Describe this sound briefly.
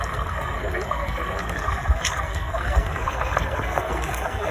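Small shallow creek flowing and trickling over stones in a steady rush of water.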